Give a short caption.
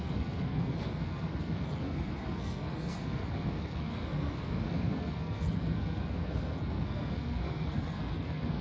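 Seoul electric commuter train running, heard from inside the carriage: a steady, even noise of the wheels on the rails, strongest low down.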